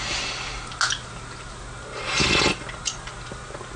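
A person sipping coffee from a small cup, a soft slurp about two seconds in, preceded by a single sharp click about a second in.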